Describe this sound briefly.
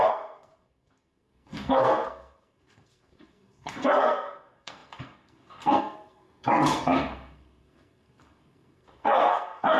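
A spoodle (cocker spaniel–poodle cross) barking at a shadow in about a dozen short, loud single barks.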